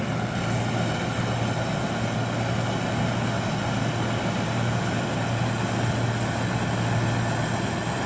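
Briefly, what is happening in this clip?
Case IH Axial Flow 2388 combine harvester running steadily under load while harvesting corn: diesel engine, threshing rotor and corn header all working, a steady drone with a strong low hum and a layered machinery whine.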